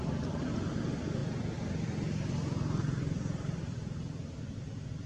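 A low, steady engine hum that fades toward the end.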